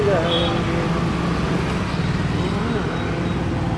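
Steady low rumble of road traffic with faint voices in it.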